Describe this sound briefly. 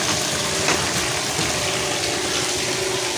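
Steady running, trickling water, with a few light knocks over it.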